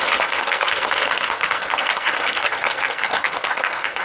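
Audience applauding, a dense patter of many hands clapping that dies away at the end.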